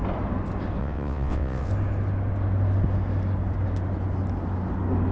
soundscape from the hill Hajek, streets Nad Kotlaskou, 23 December 2009
Prague, Czech Republic